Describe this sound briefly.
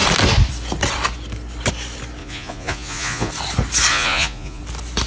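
Handling noises as a sheet of paper is set down on a table: a short paper rustle and slide, with knocks.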